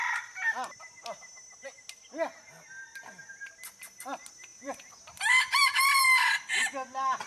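Roosters crowing and calling: short arched calls about once a second, then a long, loud crow about five and a half seconds in.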